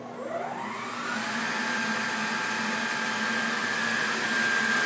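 Spindle motor of an Emco PC Mill 50 benchtop CNC mill spinning up after cycle start, a whine rising in pitch over about a second and a half, then running steadily at speed. The mill is running its program with no material in it, so nothing is being cut.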